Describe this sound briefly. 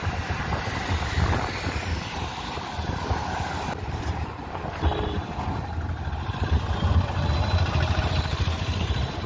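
Motor traffic on the road, heard from a moving bicycle, with wind rumbling on the phone's microphone.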